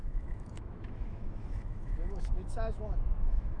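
Spinning reel being cranked while a hooked fish is fought, with a few light clicks, under a steady low rumble.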